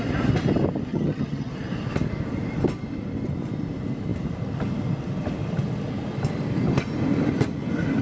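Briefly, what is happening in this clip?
Passenger train coaches rolling past close by: a steady rumble of wheels on rails, with scattered clicks and knocks as the wheels cross rail joints.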